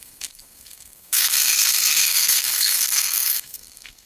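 Crushed aluminium soda cans sliding and rattling together as a heap of them is tipped out. It is a rustling hiss with a few light clinks that starts about a second in and stops abruptly near the end.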